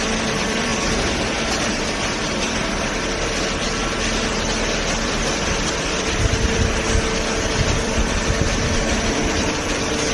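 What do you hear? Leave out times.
Horizontal hydraulic cardboard baler and its feed conveyor running.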